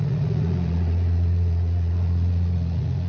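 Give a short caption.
JR West 87 series Twilight Express Mizukaze diesel-battery hybrid train pulling out past the platform, giving a loud, steady low drone from its underfloor machinery.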